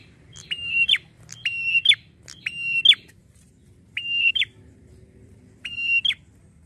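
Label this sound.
tailorbird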